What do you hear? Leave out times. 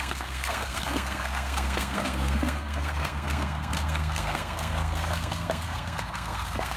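Dogs wading and splashing through a shallow stream: constant running, splashing water with many short splashes from their legs, over the stream's flow.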